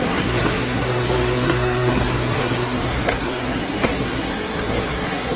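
Footsteps on a steep dirt trail with roots and leaf litter, faint short steps every half second to a second, over a steady hiss. A low steady hum stops about four seconds in.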